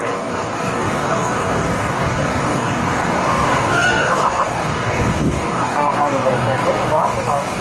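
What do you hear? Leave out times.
Street traffic noise from passing vehicles.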